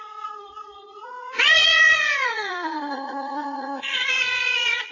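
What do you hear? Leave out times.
An animal's meow-like calls.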